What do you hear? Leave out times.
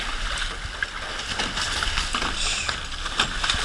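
Water rushing and splashing past the hulls of a Hobie 16 catamaran sailing fast through chop, with irregular slaps of spray on the trampoline and wind rumbling on the microphone.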